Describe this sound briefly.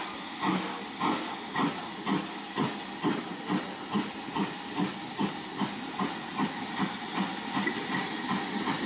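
LMS Ivatt Class 2MT 2-6-2 tank engine 41241 pulling away from a stand.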